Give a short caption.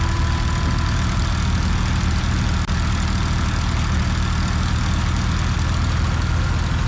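Tractor diesel engine running steadily under load as it drives a wheat thresher: a low engine drone with a steady higher whine over it from the turning machinery.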